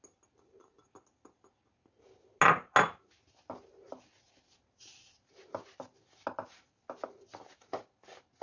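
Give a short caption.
A hand rubbing melted butter into flour in a large mixing bowl: soft rustling and scraping of the flour, with uneven taps and knocks against the bowl.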